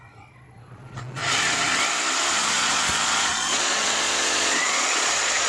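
Corded electric drill boring into the ceiling: the drill starts about one and a half seconds in and runs loudly and steadily, its motor pitch shifting as it bites.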